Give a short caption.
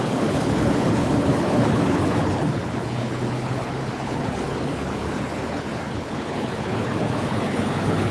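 A vehicle's engine hum and steady road noise as it drives slowly, the hum drifting a little in pitch.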